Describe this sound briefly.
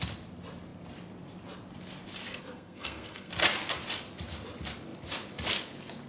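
Gloved hands squeezing and mixing crumbly puff-pastry dough of flour, chopped cold butter and egg on a sheet of paper.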